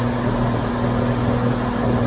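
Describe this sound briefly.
Steady drone of a Cessna 182's piston engine and propeller in level flight, with a constant low hum.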